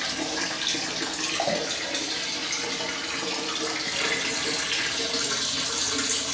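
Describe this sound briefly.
Steady hiss of running water.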